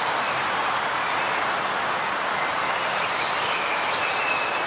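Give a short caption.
Steady outdoor background noise with faint bird calls and chirps scattered through it, some high and thin.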